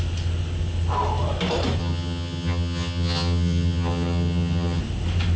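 Handling noise as a harmonica neck holder is lifted off over the head and gear is moved: scattered clicks and a louder metal clatter about a second in. Under it runs a steady low electrical hum.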